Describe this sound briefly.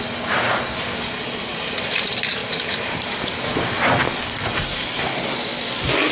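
K'nex roller coaster running: the small plastic train rattles and clatters along the plastic track in bursts, over steady hiss and scattered clicks from the gear-driven chain lift.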